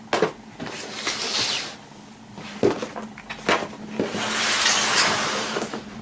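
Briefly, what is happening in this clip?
Cardboard DVD box sets handled on a wooden table: a few light knocks as boxes are set down and stacked, and two longer scraping slides as a box is pushed across another box or the tabletop.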